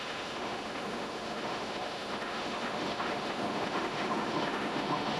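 Steam traction engine on the move close by: a steady clatter of its running gear and iron-rimmed wheels.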